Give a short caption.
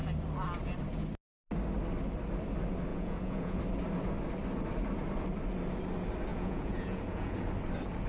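Steady engine and road noise inside a moving vehicle's cabin at highway speed, with a low engine hum.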